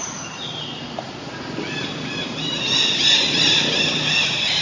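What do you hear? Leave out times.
High-pitched animal chirps: a couple of single short calls.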